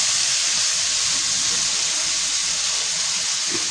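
Steady sizzle of chana dal and bitter gourd strips frying in hot oil with spices in a wok.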